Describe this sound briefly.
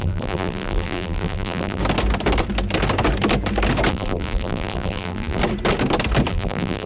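Hail and heavy rain pelting a car's roof and windshield, heard from inside the car: a loud, dense clatter of countless small hits.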